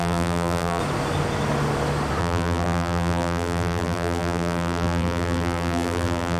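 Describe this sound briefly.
International DT466 diesel engine of a water truck running as the truck drives, with the hiss of water spraying from its PTO-pump spray heads. The sound grows gradually fainter as the truck moves away.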